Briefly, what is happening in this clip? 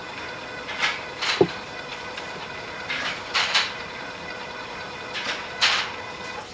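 Short rustling handling noises of plastic lab tubing being moved and arranged, coming in three pairs, over a steady faint hum of laboratory equipment.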